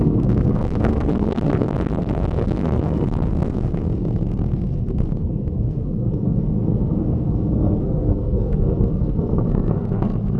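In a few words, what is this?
rocket launch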